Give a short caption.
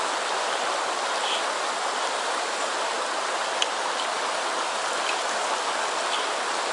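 Shallow mountain stream rushing steadily over rocks in a white-water riffle, with a few faint ticks.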